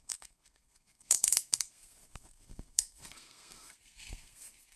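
Handling noise of a motorcycle half helmet being put on and its chin strap adjusted: rustling and scraping, loudest about a second in, with a few sharp clicks around two and a half seconds in.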